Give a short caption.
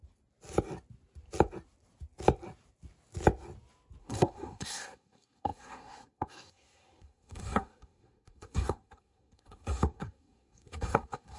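Large kitchen knife chopping an onion on a wooden cutting board.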